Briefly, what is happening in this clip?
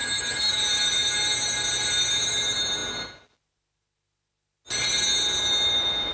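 Cluster of small brass altar (sanctus) bells shaken in a continuous ring at the elevation of the host during the consecration.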